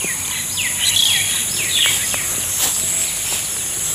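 Birds calling: a series of short, falling chirps, mostly in the first half, over a steady high hiss.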